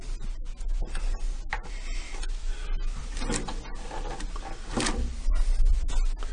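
Scattered clicks, knocks and rustling of hands working the plastic drain fitting and wiring of an open tankless water heater, over a steady low hum.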